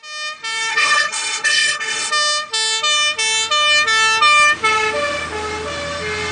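Dutch fire engine's two-tone siren alternating between a high and a low note, about three changes a second, as the MAN fire truck drives past. The siren fades after about five seconds as it moves off, over the low rumble of the truck's engine.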